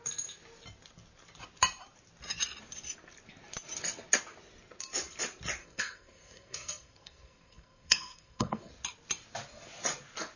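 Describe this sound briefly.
Spoon and fork clinking and scraping against a ceramic plate during a meal: irregular sharp clicks, with a few quiet pauses.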